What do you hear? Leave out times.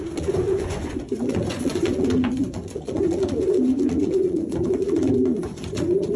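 Domestic pigeon cooing: low, warbling coos that go on almost without pause.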